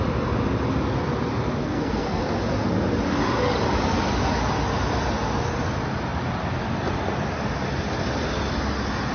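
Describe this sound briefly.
City street traffic: a steady wash of engine and tyre noise from passing cars and buses.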